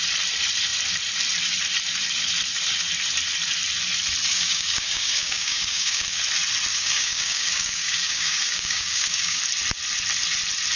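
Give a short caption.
Chopped onion, garlic and fenugreek seeds sizzling in hot oil in a pan, with scattered crackles.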